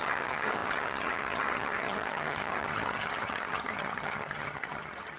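Audience applauding, the clapping gradually dying down and fading out near the end.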